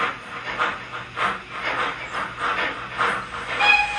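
Steam locomotive exhaust chuffing steadily at about two beats a second, the sound of a class 52 locomotive working slowly ahead. About four seconds in a short whistle note sounds over the chuffs.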